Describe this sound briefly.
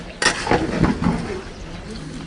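Metal cooking pots and utensils clattering: irregular knocks and clinks, some ringing briefly.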